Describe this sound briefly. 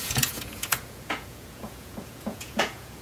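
Scattered light clicks and taps of hard plastic as a Transformers action figure is picked up and handled on a tabletop.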